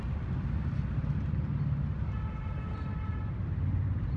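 Steady low rumble of road traffic and engines. Midway, a vehicle horn sounds once for about a second.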